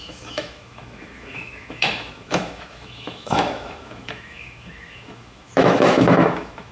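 Metal open-end wrench clicking and knocking against the choke cable's plastic mounting nut and the handlebar as the nut is loosened: a few light knocks, then a louder clatter about five and a half seconds in.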